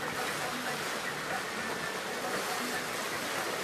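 Steady babble of a large crowd, many voices talking at once and blending into an even hiss, with no single voice standing out.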